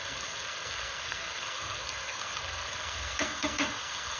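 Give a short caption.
Diced peppers, onion and peas sizzling steadily in oil in a frying pan.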